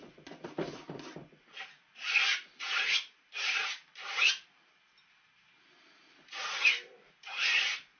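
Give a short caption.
Steel palette knife scraping and mixing oil paint on a palette: short scraping strokes in groups of three or four, with duller rubbing sounds between them.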